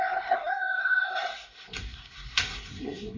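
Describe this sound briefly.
A rooster crowing.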